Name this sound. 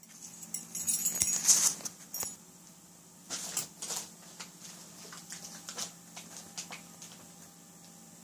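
jingle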